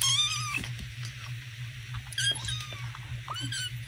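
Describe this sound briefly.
Young kittens mewing.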